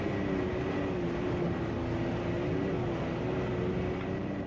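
Can-Am Maverick X3's turbocharged three-cylinder engine running at a steady, moderate throttle while the side-by-side drives through rushing floodwater, with water noise under the engine. The engine pitch wavers a little and eases briefly near the end.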